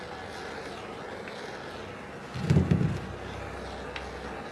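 Handheld propane torch lighting: a low whump about two and a half seconds in as the flame catches, over a steady hiss, then the lit torch burning steadily.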